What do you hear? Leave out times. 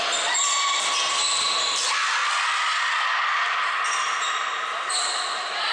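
Volleyball rally in a large, echoing sports hall: the ball is struck a few times, sneakers squeak on the wooden floor, and players call out.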